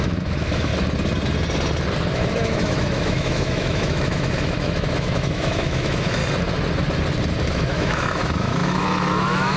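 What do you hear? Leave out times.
Several two-stroke motorcycle engines, Kawasaki Ninja 150s among them, running together and being revved hard.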